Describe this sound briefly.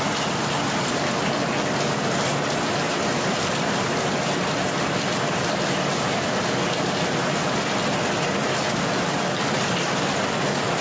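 Squid and squash frying in a wok.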